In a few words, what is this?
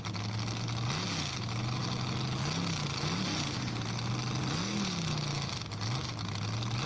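car engine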